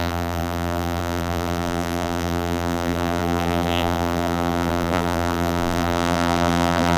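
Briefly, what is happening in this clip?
Drewry 2591 diesel shunter running slowly past with a brake van.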